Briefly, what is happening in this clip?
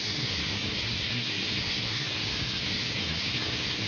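Tall waterfall falling onto rocks: a loud, steady rushing noise with a low rumble underneath.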